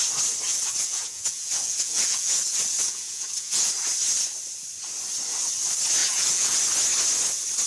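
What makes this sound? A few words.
air compressor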